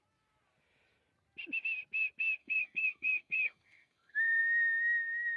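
High whistled notes: a quick run of about eight short notes, about four a second, followed by one long steady whistle held for about a second and a half that cuts off sharply.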